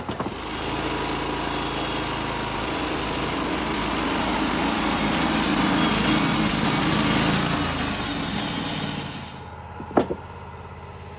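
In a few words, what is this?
sawmill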